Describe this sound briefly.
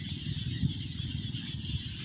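Open-field ambience: a steady high drone of insects over a low rumble of wind on the microphone.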